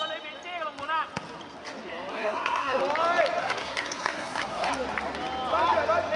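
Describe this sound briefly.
Men's voices shouting and calling on a futsal court.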